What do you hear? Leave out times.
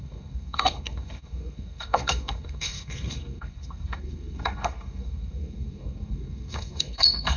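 Scattered clicks, taps and rustles of small parts and tools being handled while a model is assembled, a few sharp knocks ringing briefly.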